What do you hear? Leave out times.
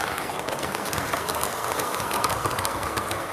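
Model push-pull train of silver coaches with a control cab car rolling along a model railway's track: a steady whir and rumble with quick clicking of wheels over rail joints and points.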